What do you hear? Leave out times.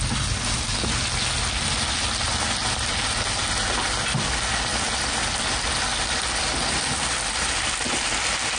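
Chicken, potato and bell pepper sizzling steadily in a pan while a wooden spatula stirs them.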